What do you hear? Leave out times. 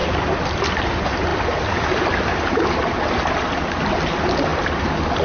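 Sea water rushing and splashing along a sailing yacht's hull under way.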